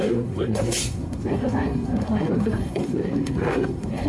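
Voices chattering in the room, with light knocks and clinks of a paper drink cup being handled and set down; a single sharp click about three seconds in is the loudest sound.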